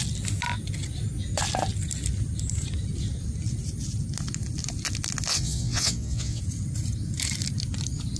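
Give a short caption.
Food preparation in a mortar.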